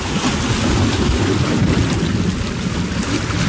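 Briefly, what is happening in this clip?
Sea waves surging and washing over shoreline rocks.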